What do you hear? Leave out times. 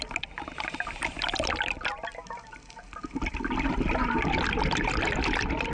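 Scuba regulator breathing picked up underwater by the camera.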